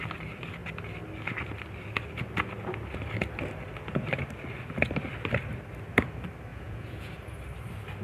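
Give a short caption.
Plastic spatula stirring and scraping a thick glue and food-colouring mixture in a plastic cup.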